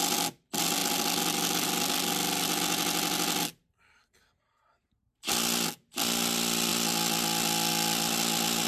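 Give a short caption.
Milwaukee FUEL brushless cordless impact driver with a Torx T30 bit, hammering bolts on a car's charge port.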